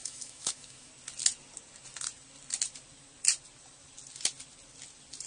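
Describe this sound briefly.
Fresh green chilies broken into pieces by hand.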